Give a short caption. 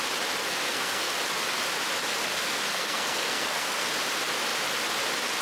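Heavy rain shower pouring down onto a street, asphalt and parked cars: a dense, steady hiss of downpour.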